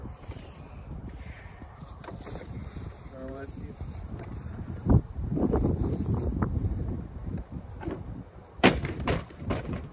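A plastic Bissell upright vacuum cleaner being smashed: a sharp crack about halfway through and a couple of seconds of knocking and clattering, then the loudest crash near the end as the vacuum body lands on the ground, followed by two smaller knocks. Wind rumbles on the microphone throughout.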